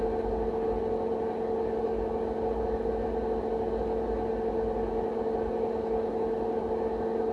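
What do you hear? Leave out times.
Steady electrical hum with a constant mid-pitched tone, from the running IBM PC 5150 and its 5151 monitor.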